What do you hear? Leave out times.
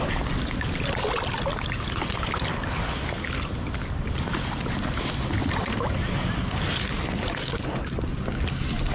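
Small waves lapping and splashing irregularly against an inflatable float tube, over a steady low rumble of wind on the microphone.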